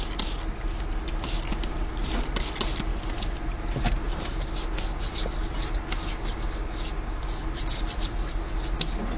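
Irregular rustling and rubbing close to the microphone, over a car engine idling steadily inside the cabin.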